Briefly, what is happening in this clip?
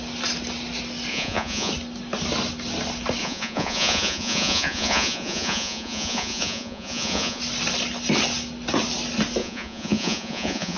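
Sticky lint roller rolled over carpet: an irregular rough rubbing with scattered clicks and knocks.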